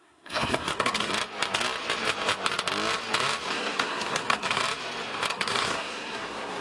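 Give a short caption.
Vintage snowmobile's two-stroke engine, just after its fuel pump membrane and gasket were refitted in the right order.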